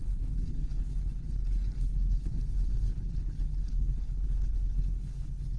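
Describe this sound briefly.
A 1999 Ford F-250 Super Duty's 7.3-litre turbo diesel V8 running while the truck is driven, first as a steady low rumble.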